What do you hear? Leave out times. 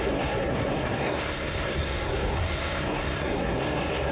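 Brazing torch flame burning with a steady rushing noise as it heats a copper tubing joint at an air-conditioning condenser's service valve.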